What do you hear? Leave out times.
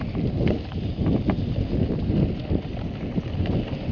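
Mountain bike ridden fast along a dirt trail: a constant rumble of tyres on the ground with frequent knocks and rattles as it goes over bumps.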